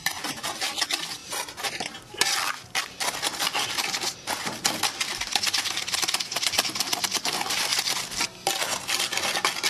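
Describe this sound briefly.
Steel shovel blade scraping and knocking against concrete while fresh concrete is packed tight into a floor trench so no voids are left behind.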